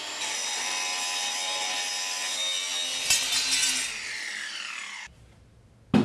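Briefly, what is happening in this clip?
Cordless angle grinder cutting into the metal body of a Bilstein 8112 monotube coilover shock.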